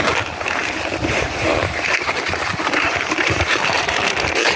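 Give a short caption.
Latex modelling balloons squeaking and rubbing against each other and against the hands as they are twisted and bent, with frequent irregular squeaks and crackles.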